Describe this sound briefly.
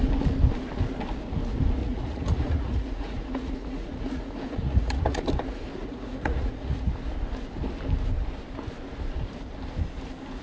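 Mountain bike riding on a dirt trail.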